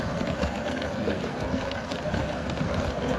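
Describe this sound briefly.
Lego train rolling past on plastic track, its wheels clicking and rattling over the rails with a steady hum.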